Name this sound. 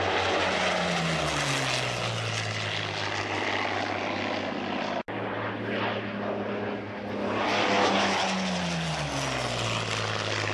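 propeller aircraft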